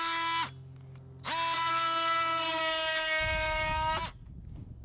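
DeWalt cordless oscillating multi-tool running in short bursts with a steady high whine as its blade plunges into a board to cut out an electrical box opening. It stops, winding down slightly, under a second in, starts again less than a second later and runs for nearly three seconds, with a low rumble of the blade working into the board near the end and after it stops.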